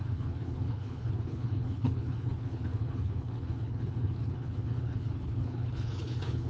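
A steady low mechanical hum, unchanging throughout, with a faint brief rustle about five and a half seconds in.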